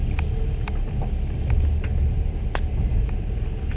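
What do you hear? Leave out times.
Steady low rumble of a moving train heard from inside the carriage.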